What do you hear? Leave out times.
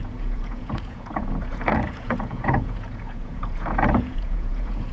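Kayak paddle strokes.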